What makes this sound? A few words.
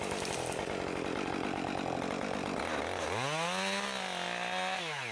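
chainsaw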